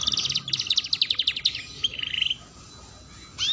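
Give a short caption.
Yellow domestic canary singing: long phrases of fast trills and chirps, broken by a few short pauses.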